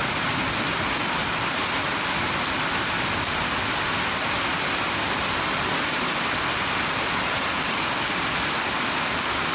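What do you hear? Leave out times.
Heavy rain falling steadily, an even hiss that holds at one level with no break.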